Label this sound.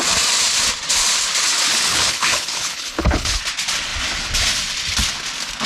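aluminum foil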